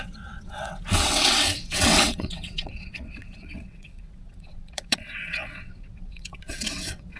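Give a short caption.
A man eating noodles, chewing.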